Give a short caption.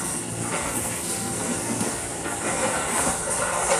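Interior of an electric commuter train running along the line: steady rumble of the wheels on the rails under a constant low hum.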